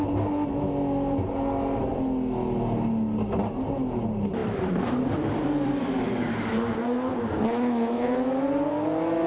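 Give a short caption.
BMW M3 race car's engine under hard driving, its pitch climbing and falling again and again as it accelerates, shifts and brakes.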